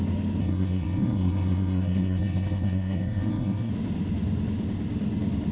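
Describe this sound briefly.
Steady low rumble and hum of a train in motion, heard from inside the carriage.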